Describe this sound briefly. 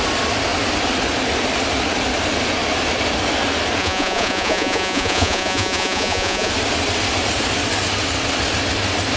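Train passing close by at speed: a loud, steady rush of wheels on the rails.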